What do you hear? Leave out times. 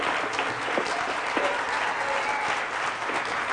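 Auditorium audience applauding.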